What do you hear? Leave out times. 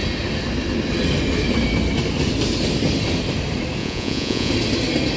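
Freight train's tank cars and an autorack rolling past close by: a steady rumble and clatter of steel wheels on the rails.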